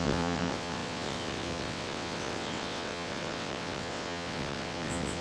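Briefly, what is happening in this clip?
Steady outdoor background noise, an even hiss.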